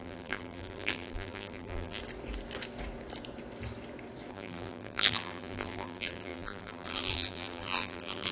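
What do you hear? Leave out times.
Close-up chewing of a mouthful of double bacon cheeseburger.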